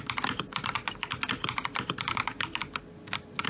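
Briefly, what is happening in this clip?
Fast, continuous typing on an Akko 5075S mechanical keyboard with stock, unlubed Akko POM Brown switches, a polycarbonate plate and lubed stabilizers: a rapid, even stream of key clacks with a few brief pauses.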